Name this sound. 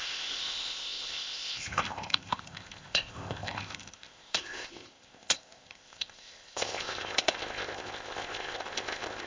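frying food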